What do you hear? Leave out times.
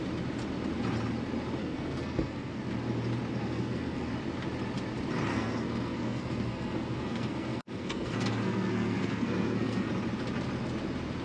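Farm tractor engine running steadily while the tractor moves a disc.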